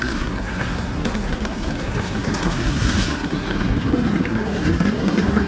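A steady, low rumbling noise of an outdoor city street.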